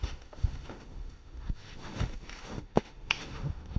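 Scattered light knocks and clicks over a faint hiss, the sharpest about three seconds in: small handling noises.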